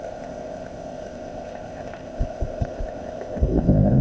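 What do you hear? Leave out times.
Scuba diver breathing through a regulator underwater.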